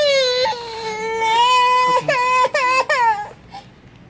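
A baby or toddler crying loudly close to the microphone: long, high cries with a few short breaks, stopping about three and a half seconds in.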